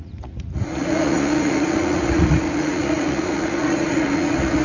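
A ferry's engine drones steadily with a constant low hum under a steady rush of wind across the open deck. It starts abruptly about a second in, after a quiet stretch with a few faint clicks.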